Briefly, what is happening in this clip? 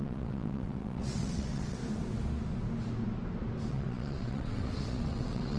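Steady low mechanical drone with a hiss over it.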